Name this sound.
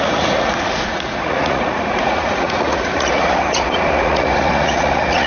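skateboard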